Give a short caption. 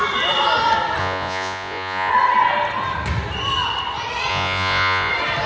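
Volleyball rally in a large gym: a few sharp hits of the ball and bounces on the hardwood floor, with girls' shouts and cheering as the point is won.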